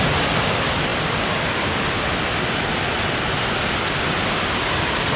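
Waterfall: the outflow of a reservoir pouring white down a rocky chute, a loud, steady rush of water.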